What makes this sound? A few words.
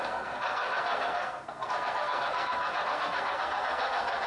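static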